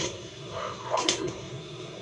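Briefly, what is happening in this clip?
Arc welding on a steel window grille.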